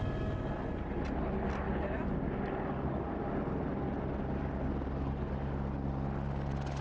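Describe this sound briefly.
Tour helicopter's turbine engine and rotor running steadily.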